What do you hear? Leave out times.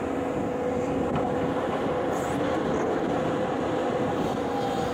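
Diesel engines of hydraulic crawler excavators running steadily under digging load.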